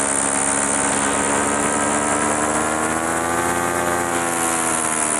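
Paramotor engine and propeller running steadily in flight, with a drone that rises a little in pitch about two and a half seconds in and eases back down near the end.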